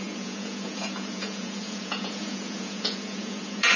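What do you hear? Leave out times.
A steady low hum with a few faint ticks.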